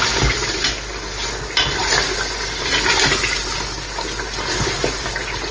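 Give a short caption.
Ground spinach being stirred into a hot, thick meat gravy in an aluminium pressure-cooker pot with a plastic slotted spatula: wet squelching and bubbling that swells with each stroke, with a few light clicks of the spatula against the pot.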